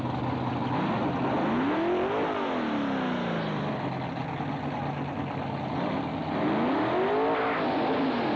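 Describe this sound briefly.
Drag-race car engines revved repeatedly at the starting line, the pitch sweeping up and down several times.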